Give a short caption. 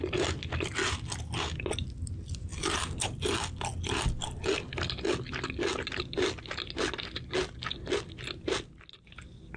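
Close-miked chewing of crunchy Korean fried chicken.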